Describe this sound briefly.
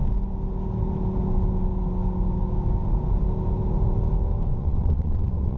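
Fiat Stilo Abarth's 2.4-litre five-cylinder engine running continuously under load at speed. The engine note holds steady.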